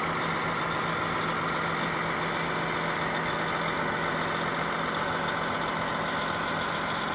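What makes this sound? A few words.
tractor engine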